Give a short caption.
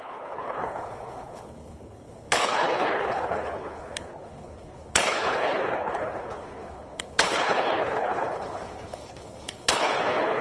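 5.7x28 mm pistol shots fired slowly.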